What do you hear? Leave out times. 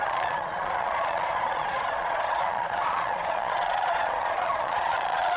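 A large flock of sandhill cranes calling in flight: a continuous chorus of many overlapping calls.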